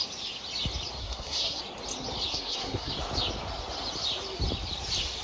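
Small birds chirping over and over in short falling notes, with wind rumbling on the microphone and gusting about half a second in and again near the end.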